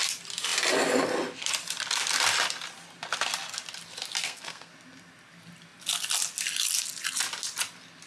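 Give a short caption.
Crisp sheets of seasoned seaweed (gim) being handled and broken up, with the plastic tray crinkling: irregular dry crackles and rustles, with a dense run of rapid crackling in the later part.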